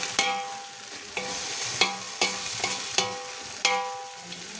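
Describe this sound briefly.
A steel spoon spreading a layer of cooked rice over chicken gravy in a large aluminium pot, knocking and scraping against the pot with repeated ringing metallic clinks at irregular intervals, over a steady sizzle from the pot.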